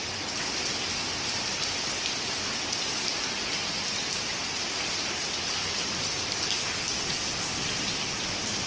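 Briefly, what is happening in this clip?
Steady rain falling: a dense, even hiss with small drop splats scattered through it, and a few faint low rumbles now and then.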